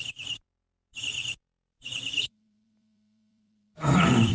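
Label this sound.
budgie chick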